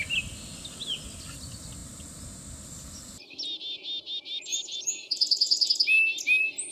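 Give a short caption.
Baltimore oriole singing short, clear whistled phrases.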